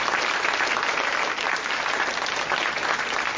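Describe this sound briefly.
Audience applauding.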